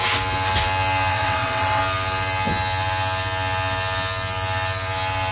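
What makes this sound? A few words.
hair clipper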